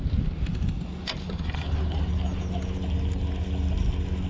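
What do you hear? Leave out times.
Wind buffeting the camera microphone, a steady low rumble.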